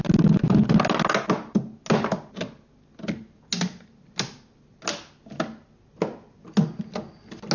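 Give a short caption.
Plastic Lego Technic beams, pins and connectors clicking and clacking as they are snapped together by hand.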